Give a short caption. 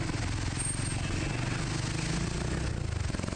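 Suzuki ATV engine revving under load as the quad churns, bogged in a deep mud hole.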